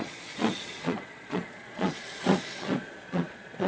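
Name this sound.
steam locomotive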